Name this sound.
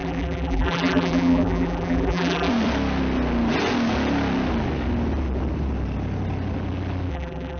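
car engine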